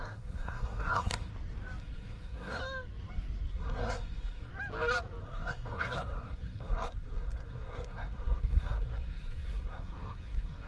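A flock of geese honking as it flies over, with many short calls overlapping and thinning out near the end. Wind rumbles on the microphone underneath.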